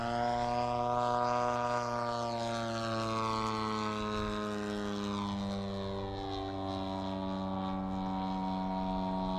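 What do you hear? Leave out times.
The DLE-100 twin-cylinder 100cc gas engine of a large-scale RC Super Decathlon running in flight, its propeller drone rising and falling in pitch as the plane is throttled up and back through its manoeuvres.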